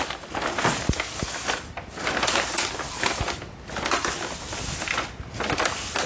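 Bags crinkling and rustling as they are handled, in irregular crackles.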